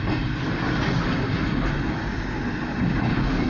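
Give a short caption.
Railway carriage rolling along the track with a steady low rumble.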